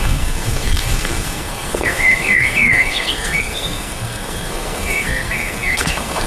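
A small bird twittering in two short warbling phrases. Around them come a few sharp knocks and rustles as cut grass is handled at a wheelbarrow.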